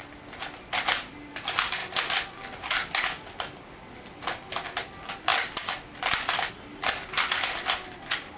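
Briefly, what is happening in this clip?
A 3x3 Rubik's Cube being turned fast in a speedsolve: rapid plastic clicking of the layers snapping round, in quick bursts with short pauses.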